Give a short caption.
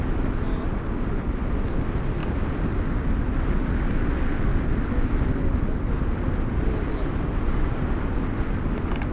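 Wind rushing over an action camera's microphone during paraglider flight: a steady, loud rumbling noise.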